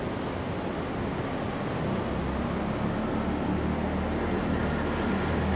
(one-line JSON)
{"title": "龜灣鼻, Lüdao Township - Next to the coast", "date": "2014-10-31 10:19:00", "description": "Next to the coast, sound of the waves, Traffic Sound\nZoom H2n MS +XY", "latitude": "22.64", "longitude": "121.49", "altitude": "11", "timezone": "Asia/Taipei"}